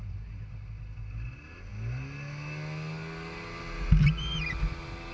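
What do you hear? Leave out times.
Snowmobile engine idling.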